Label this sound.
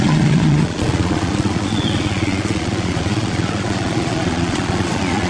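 engine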